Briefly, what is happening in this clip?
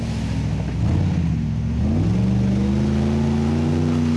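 Ultra4 off-road race buggies driving hard through deep mud, one car after another. The engines are loud, and their note repeatedly drops and climbs again as the drivers lift off and get back on the throttle.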